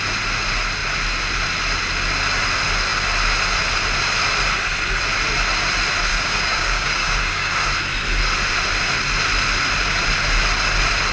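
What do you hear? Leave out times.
Motorcycle engine running steadily at cruising speed, heard under heavy wind noise rushing over the handlebar-mounted microphone.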